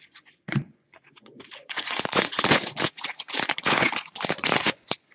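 Foil trading-card pack wrapper being torn open and handled: a few light rustles, then about two seconds in a dense crinkling of foil that lasts some three seconds.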